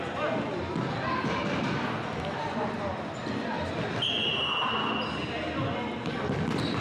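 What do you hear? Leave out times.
Indoor futsal play on a hardwood gym court.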